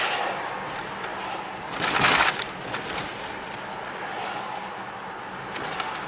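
Road and engine noise heard from inside a moving car, with a brief louder rush about two seconds in.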